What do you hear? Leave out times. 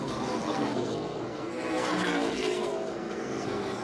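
A pack of NASCAR K&N Pro Series stock cars running at race speed, their V8 engines rising and falling again and again as the cars come past and pull away.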